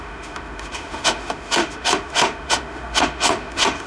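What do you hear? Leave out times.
Sharp, irregular clicks and knocks of hard 3D-printed plastic parts as a biscuit joiner attachment on a router is handled and worked by hand.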